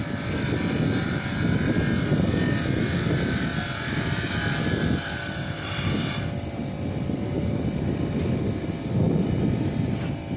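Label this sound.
wind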